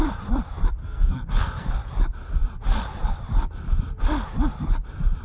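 A runner's heavy breathing during a long road run: short voiced puffs of breath, often two at a time, over a jolting running rhythm of about two beats a second and a steady low rumble.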